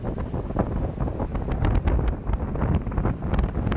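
Wind buffeting the microphone with irregular thumps and crackles, over the low rumble of a car driving in traffic.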